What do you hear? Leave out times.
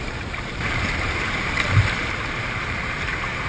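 Kayak paddling on a river.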